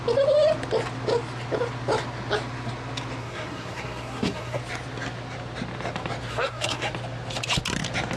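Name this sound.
dog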